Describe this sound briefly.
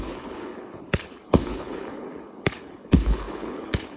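Consumer fireworks cake firing shot after shot from the ground.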